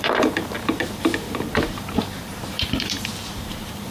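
Small plastic Kinder Surprise toy pieces clicking and tapping as they are handled and fitted together: a scatter of light clicks that stops about three seconds in.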